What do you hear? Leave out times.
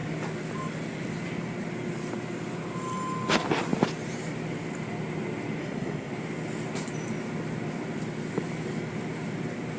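Automatic car wash running.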